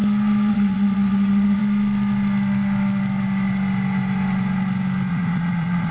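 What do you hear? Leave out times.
Yamaha sport bike engine running at steady part throttle with wind rush, its note falling slowly as the bike slows.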